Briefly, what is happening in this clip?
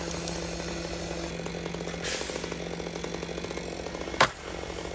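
Chainsaw high in a fir tree, running steadily.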